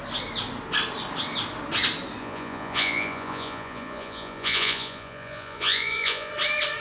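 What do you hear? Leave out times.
Bird-like chirps and whistling pitch glides from paper-cone sound hats.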